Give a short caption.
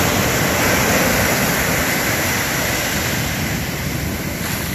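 Sea surf.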